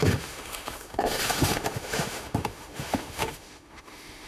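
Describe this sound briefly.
Cardboard shipping case being pulled open by hand: flaps rustling and crinkling, with scattered clicks and a few sharp knocks, as blister-packed diecast cars on cardboard cards are handled.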